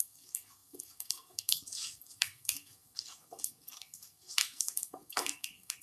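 Whole spice seeds (cumin, carom, mustard and fennel) crackling in hot oil in a kadai as a spatula stirs them, giving irregular sharp pops and light scraping over a faint sizzle. The tempering is frying to the crackling stage. The sound drops to a short dead silence near the end.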